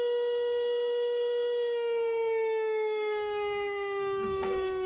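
Fire station alarm siren sounding the call-out for volunteer firefighters: one steady wailing tone that begins slowly falling in pitch about two seconds in as it winds down. A few knocks and clatter of gear come in near the end.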